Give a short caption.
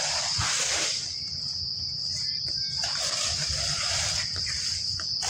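Steady, high-pitched chorus of insects chirring without a break.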